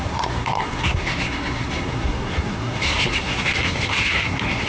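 Dogs at close range: short snuffling breaths and clicks of teeth on a ball in the first second, then a run of quick, hard panting breaths about three seconds in.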